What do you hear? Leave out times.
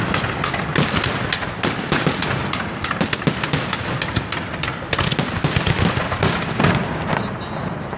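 Aerial fireworks display.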